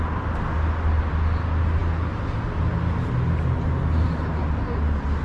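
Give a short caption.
Outdoor ambience of a small town square: a steady low rumble with a faint hiss above it, and no single sound standing out.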